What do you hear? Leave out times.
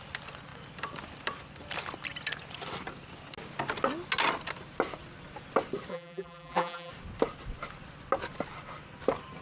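Two kitchen knives slicing soaked shiitake mushrooms on a round wooden chopping board.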